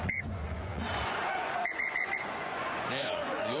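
Stadium crowd noise at a rugby match. A short high tone sounds about a third of a second in, and four quick high pips come around two seconds in. A man's voice starts near the end.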